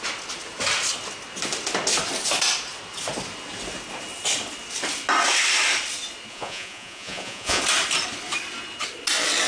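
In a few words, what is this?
firewood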